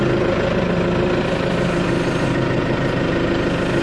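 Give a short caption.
Tractor engine running steadily, heard from inside the cab.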